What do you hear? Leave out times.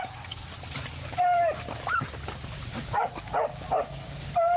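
Pack of hunting dogs, beagles and village dogs, baying and yelping on a mongoose hunt: about a dozen high, drawn-out cries that come one after another, some close together.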